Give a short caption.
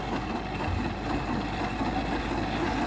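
Small motorised or clockwork toys running, a steady mechanical whirring with many small clicks.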